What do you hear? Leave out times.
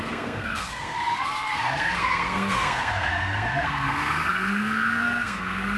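Nissan Silvia drift car's engine revving up and down over and over while drifting, with its tyres squealing.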